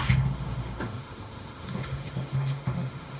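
Kitchen faucet running a steady stream into a stainless steel sink while a dog is bathed, with a short splash near the start.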